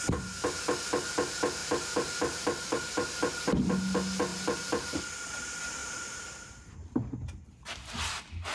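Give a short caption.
Compressed air filling a large 35-inch mud-terrain tire on a tire changer.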